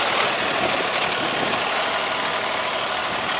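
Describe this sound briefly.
Yanmar half-track tractor's diesel engine running steadily under way, with frequent clicking over the top, as it pulls a soil fumigant injector across the field.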